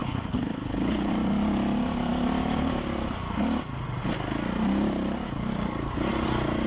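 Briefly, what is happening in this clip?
KTM dirt bike engine running as it climbs a rough trail.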